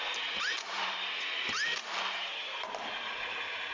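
DeWalt cordless brad nailer firing brads into glued cedar leg pieces: two shots about a second apart, each a short rising motor whir ending in a sharp snap, with a few lighter clicks of wood and tool being handled.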